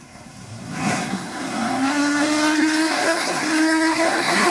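A drag-racing car's engine revs up about a second in and is held high and steady during a burnout at the starting line, tyres spinning and smoking, then starts to drop near the end.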